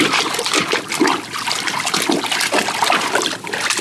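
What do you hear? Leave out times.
An Old English Bulldogge pawing and splashing water in a shallow plastic kiddie pool: irregular splashes and sloshing.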